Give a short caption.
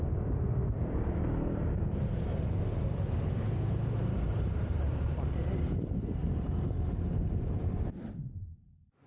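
Continuous wind and road rumble from a motorbike riding through traffic.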